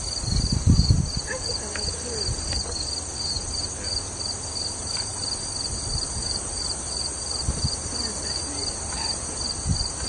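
Crickets chirping in a steady, even rhythm over a constant high insect hiss. Low gusts of wind buffet the microphone now and then, most strongly about half a second in.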